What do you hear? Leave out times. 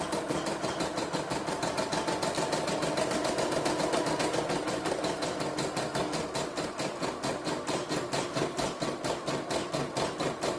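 CNY E960 computerized embroidery machine stitching a design, its needle going in a fast, even rhythm of strokes.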